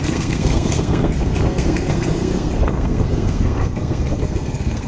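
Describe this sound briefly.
Motorcycle engine running steadily at low speed, heard from on the moving bike as a continuous low rumble.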